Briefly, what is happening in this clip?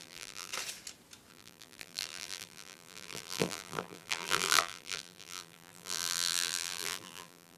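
Folded paper origami toy being handled, its pleats rustling and crackling in many short snaps as hands open it out like a fan and close it again.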